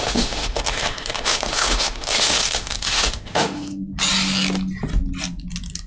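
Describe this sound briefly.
Cardboard of a Bowman's Best baseball card hobby box being torn and pulled apart by hand, in stretches of tearing and rustling with short pauses between them, and a couple of sharp snaps. Wrapped card packs crinkle as they are handled.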